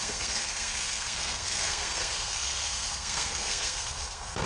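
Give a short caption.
Plastic bubble wrap rustling and crinkling as it is unwrapped from a glass beer bottle by hand, with a few sharper crackles.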